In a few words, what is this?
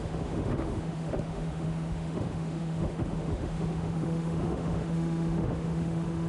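outboard motor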